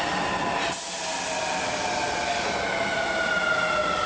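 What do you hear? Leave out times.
Osaka Metro Midosuji Line subway train on the neighbouring platform track: a steady rumble of wheels on rail.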